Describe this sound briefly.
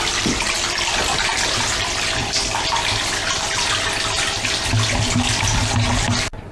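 Steady trickle and splash of water running into the caiman tank's water section, as from the tank filter's outflow.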